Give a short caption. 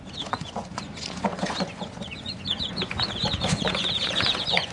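Newly hatched chicks peeping continuously, many short falling cheeps overlapping, with the low clucks of a broody hen at times.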